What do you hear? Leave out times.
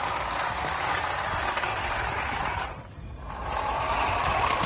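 Toy remote-control cars driving on rough concrete.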